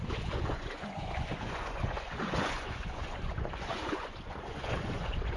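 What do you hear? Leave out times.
Wind rushing over the microphone with shallow sea water lapping and sloshing close by, in irregular soft surges.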